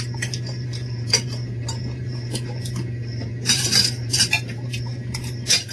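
Forks clinking and scraping on ceramic plates while two people eat, in scattered clicks with a busier run about three and a half seconds in and more near the end. A steady low hum sits underneath.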